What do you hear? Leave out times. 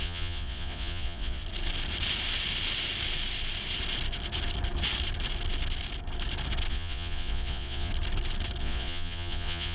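Heavy wind and road noise on a camera mounted outside a moving 1956 Mercedes-Benz 300 SL, with the car's straight-six engine running faintly underneath.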